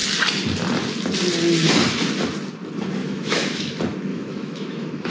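A clear plastic bubble-wrap pouch crinkling and rustling as it is handled, with a few knocks of gear being moved.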